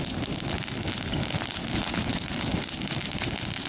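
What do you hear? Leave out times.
Bonfire of pruned olive branches with their leaves burning briskly, giving a dense, unbroken crackle of many quick pops.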